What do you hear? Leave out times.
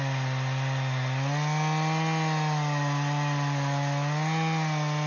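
Two-stroke chainsaw on an Alaskan mill running under load as it rips along a log, its engine pitch rising and dipping a few times as the cut bogs and frees, over the steady hiss of the chain in the wood.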